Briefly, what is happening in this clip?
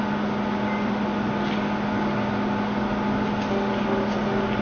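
Steady mechanical hum of restaurant equipment, a low drone with a fainter higher tone above it. A few faint crunches come through as crispy fried chicken is chewed.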